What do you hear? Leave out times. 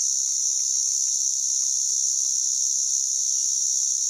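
White drummer cicada (Arunta perulata) calling: a continuous, steady, high-pitched buzz with no breaks or changes in pitch.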